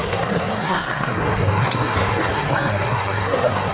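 Steady low rumble of motor vehicles driving slowly past, with a single click near two seconds in.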